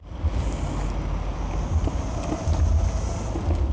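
Electric longboard rolling across asphalt: a steady low rumble from its wheels.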